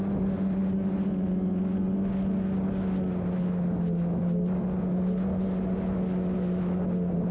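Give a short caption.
Polaris two-stroke snowmobile engine running at a steady speed.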